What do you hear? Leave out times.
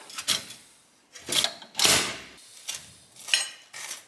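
A run of short kitchen handling noises, about eight clunks and scrapes.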